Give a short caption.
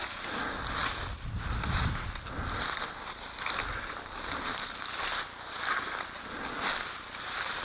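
Feet and legs pushing through dense undergrowth on a steep slope: continuous leaf rustling with irregular crunches and twig crackles at each step.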